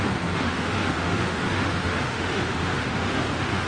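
Rogue air bike's fan spinning fast under hard pedalling, a loud, steady rushing whoosh of air.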